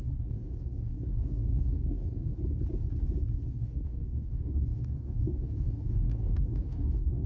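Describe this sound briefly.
A vehicle being driven: a steady low rumble of engine and road noise.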